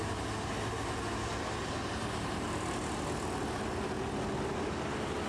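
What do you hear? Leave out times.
Steady road traffic: intercity bus engines running as the buses come up the road, with motorcycles passing close by.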